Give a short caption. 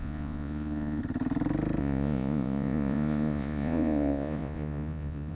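Dirt bike engine being ridden hard, revving up and easing off over and over, its pitch climbing and dropping as the rider accelerates, shifts and slows.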